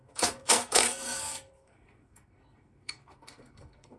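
Milwaukee cordless impact driver run in three short bursts in the first second and a half, hammering as it undoes the fasteners at the air cleaner and carburettor of a Honda GCV160 mower engine, followed by a few light clicks of parts being handled.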